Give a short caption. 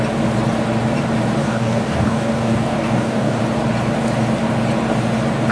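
Steady low electrical hum.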